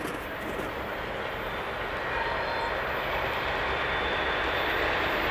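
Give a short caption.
Approaching diesel freight train, a steady rumble growing louder.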